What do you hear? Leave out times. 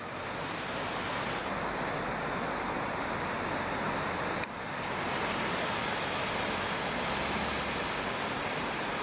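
Atlantic surf breaking over a rocky shore: a loud, continuous wash of waves with wind on the microphone.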